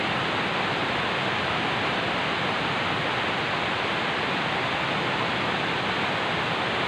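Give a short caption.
Steady rushing of fast-flowing river water by a dam, an even, unbroken noise.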